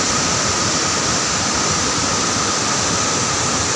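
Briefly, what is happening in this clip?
Waterfall: water rushing steadily over rocks.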